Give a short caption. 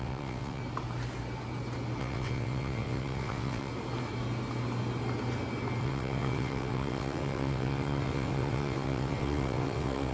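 Steady low hum and air hiss of a large store's air-conditioning and refrigeration machinery.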